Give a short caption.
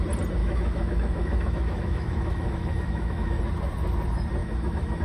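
Cat D8 bulldozer's diesel engine running steadily, heard from the operator's seat.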